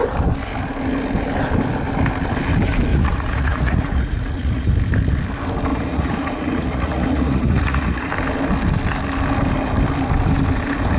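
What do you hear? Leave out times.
2020 Trek Procaliber 9.6 hardtail mountain bike rolling over a gravel and dirt track on knobby 29-inch Maxxis tyres: steady tyre noise with a low hum and many small rattles and knocks from the bike over the loose surface.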